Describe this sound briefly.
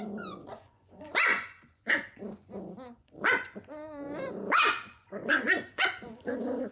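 Australian cattle dog (blue heeler) puppies play-fighting: growling in short bursts with sharp yips and barks.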